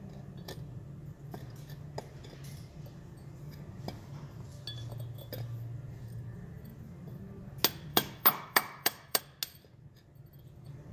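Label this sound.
hammer and chisel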